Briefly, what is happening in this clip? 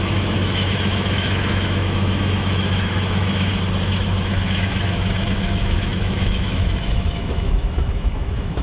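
Class 42 Warship diesel-hydraulic locomotive D821 hauling its train, heard from an open coach window.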